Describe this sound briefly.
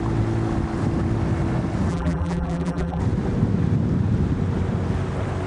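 Outboard motor running steadily as a small boat travels across the lake, with water rushing past the hull and wind noise on the microphone.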